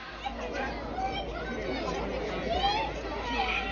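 A crowd of people chattering on a station platform, many voices overlapping.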